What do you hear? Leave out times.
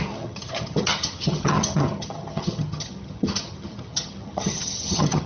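Irish Setter pawing and scrabbling at a soccer ball stuck under a microwave cart: a run of irregular knocks, clicks and scrapes.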